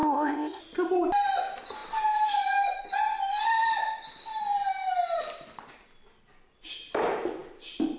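German Shepherd whining in long, high-pitched cries: a falling whine in the first second, then a higher one held for about four seconds, with a few short noisy sounds near the end.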